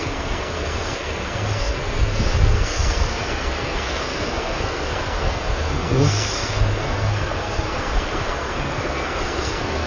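Spillway water rushing steadily, with wind buffeting the microphone and a short swish a little past halfway.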